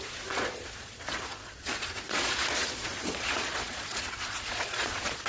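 Leaves, stems and tall grass rustling and tearing as tangled weeds and vines are pulled down by hand, in irregular bursts, the loudest about two seconds in and near the end.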